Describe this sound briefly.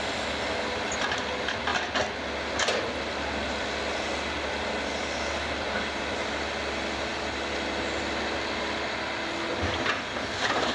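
Hitachi hydraulic excavator's diesel engine running steadily under digging load, with repeated knocks and scrapes of the steel bucket biting into soil and rock.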